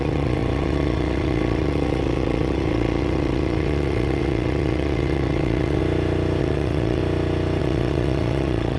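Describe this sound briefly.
Yamaha XT600E's air-cooled single-cylinder engine running on a bare frame.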